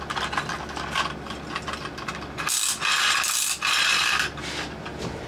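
3D-printed plastic wind-up robot's ratchet clicking rapidly as it is wound. From about two and a half seconds in come three louder rasping bursts, then fainter clicking.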